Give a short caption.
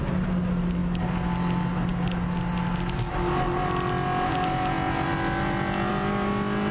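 A Peugeot 106 track car's engine, fitted with Jenvey individual throttle bodies, heard from inside the cabin under hard acceleration.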